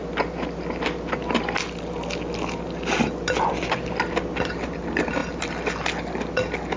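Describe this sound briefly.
A man chewing and biting food, eating with his hands: a run of frequent sharp clicks, smacks and crunches over a steady low hum.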